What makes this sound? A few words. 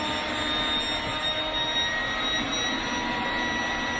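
air pump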